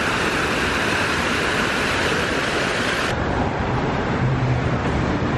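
Fountain water splashing in a steady hiss, cutting off abruptly about three seconds in to street traffic: a trolleybus passing with a low rumble and hum.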